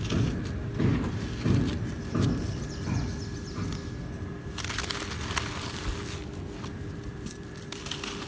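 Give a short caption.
Dry, crumbly cement clumps being crushed and crumbled between bare hands, a gritty crunching and crackling as powder and grit pour out.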